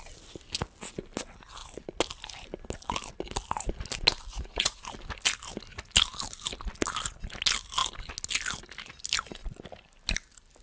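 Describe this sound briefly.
Close-miked chewing and loud wet mouth smacking as German quark balls (fried quark dough balls) are bitten and eaten, a dense run of irregular clicks.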